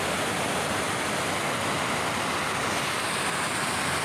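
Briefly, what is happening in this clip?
Steady rushing of a shallow stream flowing past.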